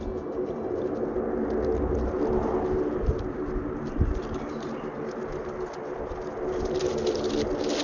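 Doves cooing in the background, with a crackling rustle of coconut palm leaves being handled and woven, thickest in the last few seconds.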